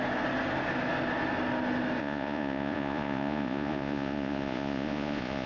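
Big metal spring played with a metal rod and amplified through effects: a dense, sustained metallic scraping drone with several steady ringing tones held inside the noise.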